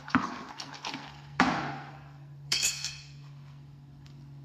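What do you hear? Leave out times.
A hand hammer strikes a steel rod on a steel anvil in quick runs of ringing blows separated by pauses.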